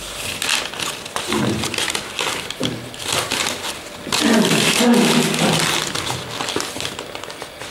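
Sheets of paper rustling and crinkling as they are unfolded and leafed through by hand, in irregular bursts, loudest about four and a half seconds in.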